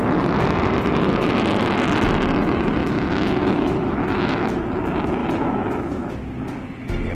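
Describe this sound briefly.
Jet roar of a Sukhoi Su-27 in display flight, its twin AL-31F afterburning turbofans swelling and fading as it manoeuvres.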